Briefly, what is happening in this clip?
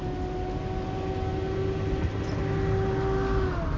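Amphibious off-road vehicle's engine running hard, its pitch wavering up and down.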